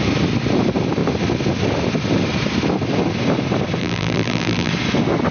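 A boat's motor running steadily, a constant mechanical drone.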